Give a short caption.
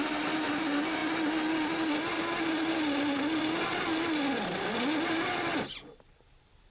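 Electric motor and gear drivetrain of a 1/10-scale RC crawler whining as it climbs a dirt slope, the pitch rising and falling with the throttle.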